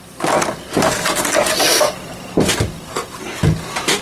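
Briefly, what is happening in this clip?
Cardboard-and-clear-plastic figure packaging being handled and opened.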